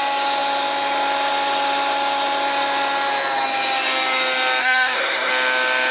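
Parkside PADM 1250 A1 jointer-planer running in thicknessing mode, a steady high motor and cutterhead whine. About halfway in, while an oak board is under the cutterhead, the pitch sags slightly for a few seconds, then recovers.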